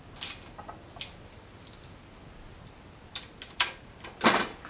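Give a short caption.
Scattered short metallic clicks and clinks at irregular intervals from hand tools working the bolts of an outboard lower unit's water pump housing as they are tightened evenly onto the gasket.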